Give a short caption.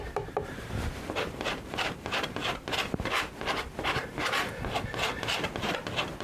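Large palette knife scraping and smearing thick oil paint on a stretched canvas and the palette.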